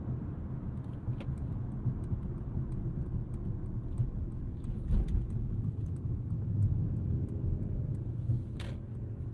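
Cabin sound of a 2022 Mercedes-Benz C300 4MATIC on the move: a steady low rumble of road and tyre noise from its snow tyres, with the 2.0-litre turbocharged four-cylinder running underneath as the car slows. Light ticks sound throughout, and a low thump comes about five seconds in.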